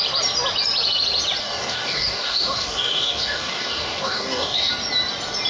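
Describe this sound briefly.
New Zealand bellbirds singing.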